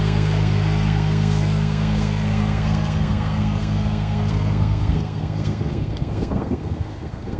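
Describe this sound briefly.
Skyjack SJ6832RT dual-fuel scissor lift's engine running steadily at a constant speed, with a steady low hum.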